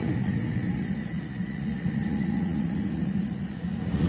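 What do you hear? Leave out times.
Toyota 1UZ-FE V8 engine running steadily at low speed as the car creeps under its own power.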